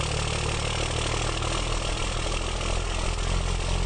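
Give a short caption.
Cummins inline-six diesel in a Ram pickup cold-starting in freezing weather after preheat.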